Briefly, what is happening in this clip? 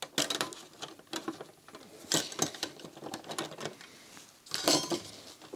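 A screwdriver clicking and scraping against the metal disc-clamper bracket and plastic parts of a CD drive as the bracket is prised off.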